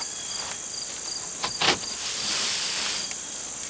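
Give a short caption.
A heavy fibre-cement (Hardie board) siding sheet being shuffled upright and set against a wall.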